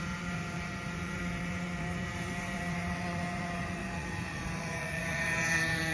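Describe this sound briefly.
Nitro RC boat's small two-stroke glow-fuel engine running at high revs in a steady, high-pitched whine.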